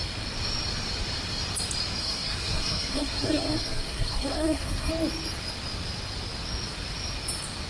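A night bird giving a run of short, low hoots in two quick groups, starting about three seconds in and lasting some two seconds, over a steady high-pitched background hum.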